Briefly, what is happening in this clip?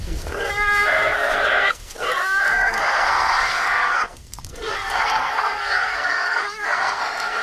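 Wild hog squealing loudly while caught and held by catch dogs.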